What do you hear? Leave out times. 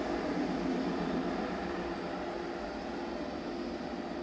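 Electric trains running on a curved double-track line.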